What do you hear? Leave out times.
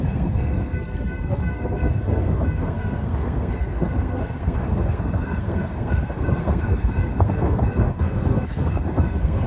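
Freight train of tank cars, boxcars and flatcars rolling past, a steady rumble and clatter of steel wheels on the rails. Some steady high ringing tones sound over it throughout.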